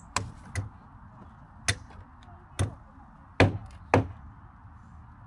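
Sharp knocks of a hand tool striking old, rotten timber as nails and screws are worked out of it: seven separate blows at uneven intervals, the two loudest close together about three and a half seconds in.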